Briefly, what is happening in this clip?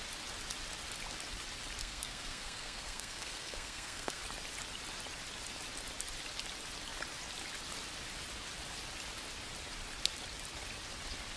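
Steady rain falling on foliage and a wet paved path, with single drops ticking now and then.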